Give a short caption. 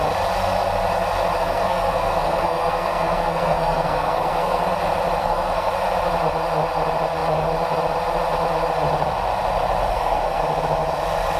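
Radio-controlled model aircraft's motor running steadily at flying power, heard from the onboard camera, with wind rushing over the airframe.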